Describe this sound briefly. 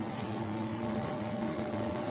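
Plastic recycling machine running, a continuous mechanical drone with a steady hum, as waste polythene bags are fed into it.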